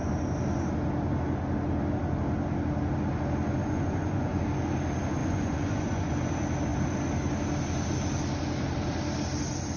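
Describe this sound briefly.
Kominato Railway KiHa 200 diesel railcar idling at a standstill, a steady low engine drone.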